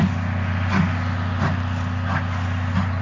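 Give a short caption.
Steam locomotive pulling away with its train: about eight exhaust chuffs that come quicker as it gathers speed, over a steady low hum.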